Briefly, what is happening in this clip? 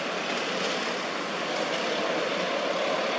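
Steady outdoor background noise, an even hiss with no animal calls.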